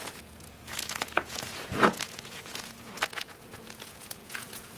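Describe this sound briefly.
Crushed blocks of gym chalk squeezed and crumbled by hand in a heap of chalk powder: a dense, crackly crunching and crumbling.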